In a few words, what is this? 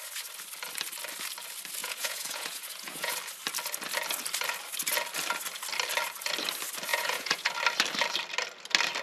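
aerosol spray can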